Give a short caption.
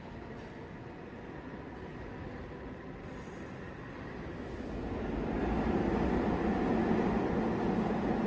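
New York City subway train running on the track.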